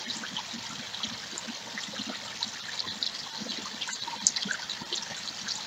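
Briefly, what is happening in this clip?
Small garden pond waterfall: water trickling over stones and splashing into the pool, a faint steady patter of tiny splashes and drips.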